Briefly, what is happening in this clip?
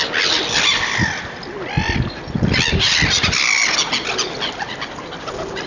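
A flock of gulls calling.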